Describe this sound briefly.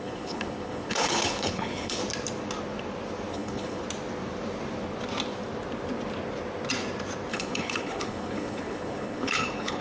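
Scattered clicks and light taps of fingers handling wires and components on an open powered-speaker amplifier circuit board.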